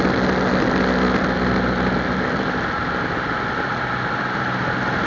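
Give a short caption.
Light high-wing jump plane in flight: steady drone of its piston engine and propeller mixed with loud wind rush on a camera mounted outside the aircraft. The sound starts and stops abruptly.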